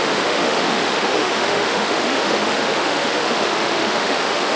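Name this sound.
river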